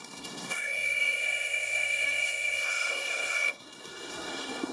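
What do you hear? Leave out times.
The steam whistle of a live-steam model locomotive sounds several tones together. It gives two long blasts.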